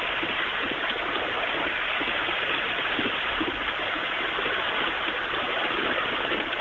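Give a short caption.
5-inch gauge ride-on locomotive coasting downhill with its brushless motor idle: a steady rushing rumble of the wheels rolling on the rails.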